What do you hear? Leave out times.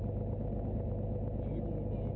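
Slingsby T-67 Firefly's piston engine and propeller running steadily at taxiing power, heard from inside the cockpit.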